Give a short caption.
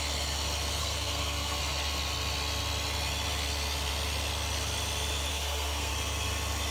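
Broom-handle rounding machine running with a steady motor hum.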